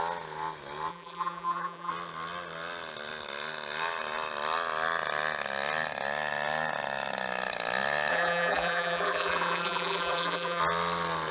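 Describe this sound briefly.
DLE 111 twin-cylinder two-stroke gasoline engine of a 107-inch Pilot Edge aerobatic RC plane running, its pitch rising and falling constantly as the throttle is worked through low 3D hovering manoeuvres.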